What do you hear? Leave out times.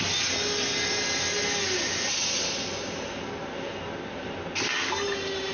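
Stainless steel toilet on a Long Island Rail Road M7 railcar flushing after its push button is pressed.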